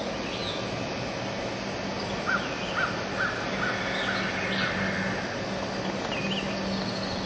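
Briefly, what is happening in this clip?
Birds calling.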